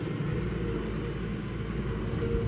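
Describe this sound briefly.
Case IH tractor's diesel engine running steadily as it pulls a silage trailer across a harvested maize field.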